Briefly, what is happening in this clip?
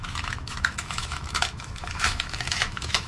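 Masking tape being peeled off a subwoofer's motor structure and crumpled in the hand.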